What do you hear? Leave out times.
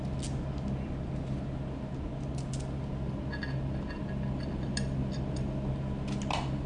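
Small metal screws and a bracket clinking, and a hand screwdriver turning screws into a black metal chassis panel: scattered sharp clicks.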